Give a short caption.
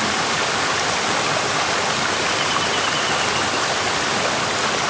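Low steady rumble of a car driving.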